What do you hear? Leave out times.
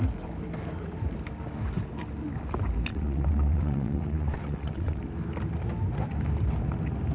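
Steady low rumble of a car heard from inside the cabin, with a few light clicks and rustles.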